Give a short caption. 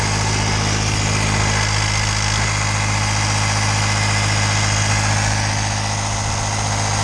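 12-volt electric inflation pump running steadily as it pumps up an inflatable boat.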